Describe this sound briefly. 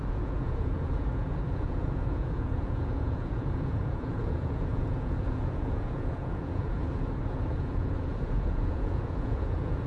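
Car driving steadily along a road: a continuous low rumble of engine hum and tyre noise, even throughout.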